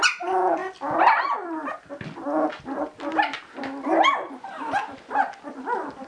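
Ten-day-old Labradoodle puppy whining and squealing: a steady run of short cries that rise and fall in pitch, about two a second.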